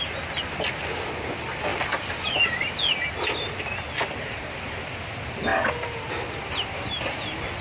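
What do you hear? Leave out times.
Chickens clucking softly, with scattered short, high chirping calls and a few sharp clicks.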